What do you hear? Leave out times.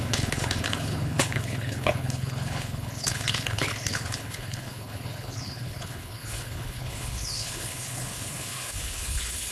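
Aerosol spray-paint can.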